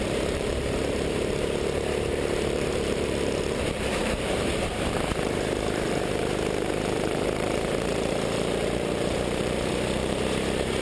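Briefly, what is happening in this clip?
Go-kart engine running hard on track, its note rising and falling as the kart brakes and accelerates through the corners, with a dense rush of wind noise over the helmet-mounted camera.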